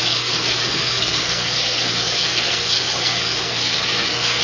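Breaded Salisbury steak patties sizzling steadily in hot fat in a frying pan.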